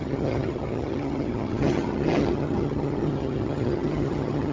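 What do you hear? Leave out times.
Hong Kong double-decker electric tram running along its tracks: a steady rumble of wheels on rail with a few sharp knocks, and wind on the microphone.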